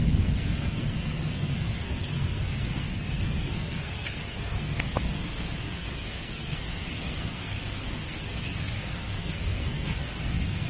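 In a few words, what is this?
thunderstorm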